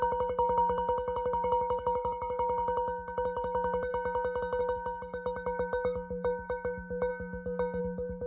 Sound effects > Other
Fingers tapping on metal using a contact mic.